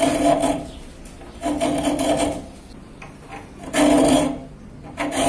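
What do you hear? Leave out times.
Flat hand file rasping across the edge of a 5160 carbon-steel karambit blade held in a vise: about eight slow, separate strokes.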